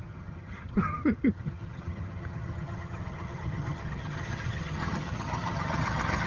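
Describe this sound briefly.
A heavy road vehicle passing.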